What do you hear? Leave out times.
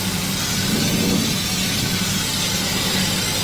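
Compressed-air Schutz (stone chip) gun spraying tar-based underbody sealant: a steady hiss of air, with a steady low hum underneath.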